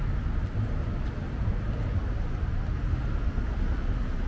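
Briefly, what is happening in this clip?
Steady city street ambience: a continuous low rumble of traffic and background noise, with no distinct events standing out.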